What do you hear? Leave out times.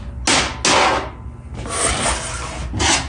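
Workshop handling sounds.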